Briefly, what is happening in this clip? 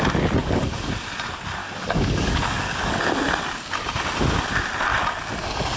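Wind rushing over the microphone of a moving skier.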